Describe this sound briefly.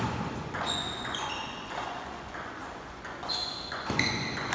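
Table tennis rallies: the plastic ball clicks off rubber paddles and the tabletop in quick alternation, each hit leaving a brief ringing ping.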